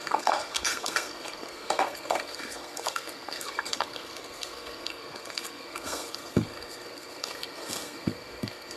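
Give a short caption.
Cat eating dry kibble from a stainless-steel bowl: irregular clinks and rattles of kibble and teeth against the metal.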